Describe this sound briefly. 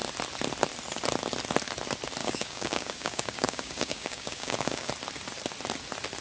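Heavy rain pouring onto flooded ground and water, a dense patter of many sharp drop hits.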